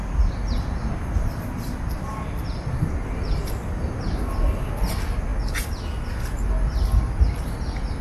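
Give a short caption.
Birds calling in short, repeated high chirps through the whole stretch, over a steady low rumble and a thin, steady high tone.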